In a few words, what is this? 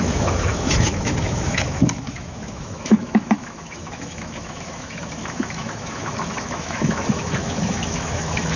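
dripping wax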